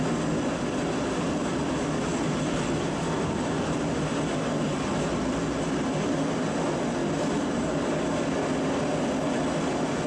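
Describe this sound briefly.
MÁV M43 diesel-hydraulic locomotive running close by, its engine's steady low drone mixed with the rolling noise of wheels on rail, heard through an open coach window.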